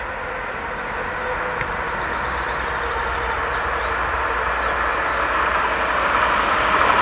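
Electric Alstom Regio-Citadis tram-train running on a main-line track, a steady rolling noise that grows louder as it approaches.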